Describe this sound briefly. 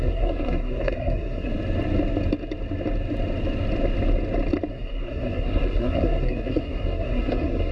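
ATV (quad) engine running steadily while riding along a dirt trail, heard from on board the machine, with a strong low rumble.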